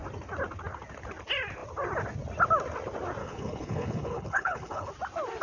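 A flock of pin-tailed sandgrouse calling: many short, overlapping calls that rise and fall in pitch, several a second, over a low rumble.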